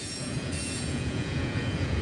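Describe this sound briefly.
Double-stack container well cars of a CSX intermodal freight train rolling past with a steady rumble and wheel noise.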